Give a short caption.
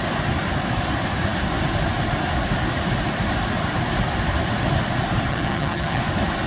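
Waterfall: a curtain of water falling down a rock face and splashing at its foot, a steady, loud rushing.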